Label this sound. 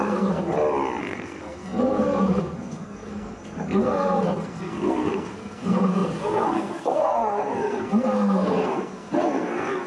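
big cat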